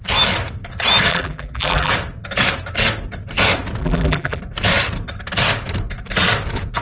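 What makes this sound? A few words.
impact wrench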